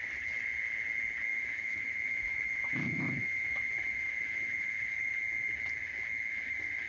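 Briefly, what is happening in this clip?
A steady high-pitched drone throughout.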